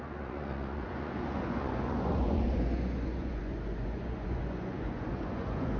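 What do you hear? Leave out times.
Road vehicles passing by.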